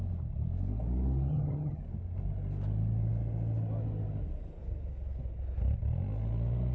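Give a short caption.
An off-road 4x4's engine revving up and down over and over under load as it works through a dirt course.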